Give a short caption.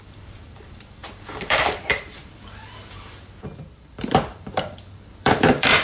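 Plastic kitchen containers and lids clacking and tapping on a countertop.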